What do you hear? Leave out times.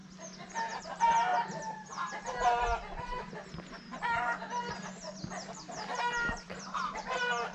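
Chickens clucking and crowing in many short calls, again and again, over a steady low hum.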